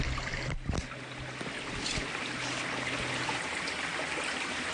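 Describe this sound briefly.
Small rocky mountain stream running and trickling over stones, a steady water hiss.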